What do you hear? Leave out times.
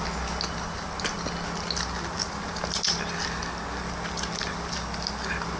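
Close chewing of raw salad vegetables such as carrot: quiet, crisp crunches and mouth clicks.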